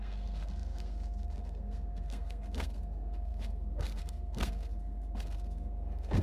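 Clothes being handled and shaken, with faint rustling and several short knocks, the loudest near the end. Under it runs a steady low hum with a faint high tone.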